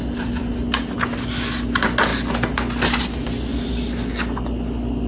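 Pages of a hardcover picture book being handled and turned: a few soft paper rustles and light taps, bunched between about a half and two and a half seconds in, over a faint steady hum.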